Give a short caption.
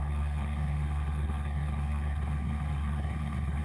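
Piper PA-15 Vagabond's small piston engine and propeller running steadily in cruise flight, a loud, even drone heard from inside the cockpit.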